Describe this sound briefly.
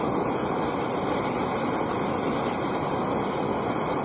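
Canister-top backpacking gas stove burning steadily, heating a pot of water to the boil.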